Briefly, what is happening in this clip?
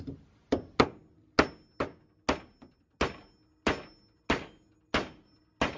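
Hammer tapping a screwdriver used as a punch to drive the old ball bearing out of a Singer PA 10-8 sewing machine motor housing. Sharp metallic taps, some with a short ring.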